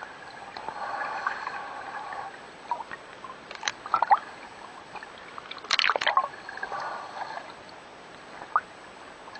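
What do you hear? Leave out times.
Muffled underwater sound in a swimming pool.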